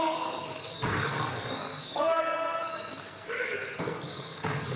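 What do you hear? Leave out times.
Basketball bouncing on a gym floor amid voices, echoing in a large gymnasium.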